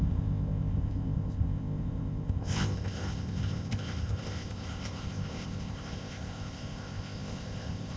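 Steady low rumble in a Boeing 737-800 cockpit while the airliner taxis, its engines at idle. A steady hiss joins about two and a half seconds in.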